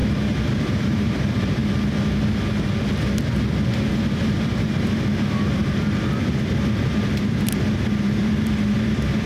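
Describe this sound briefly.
Steady cabin noise inside an Embraer E170 airliner on final approach: the drone of its GE CF34 turbofan engines and the airflow, with a steady low hum and faint higher tones, unchanging throughout.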